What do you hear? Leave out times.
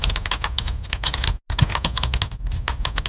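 Rapid clicking of typing on a computer keyboard, in several runs broken by brief pauses.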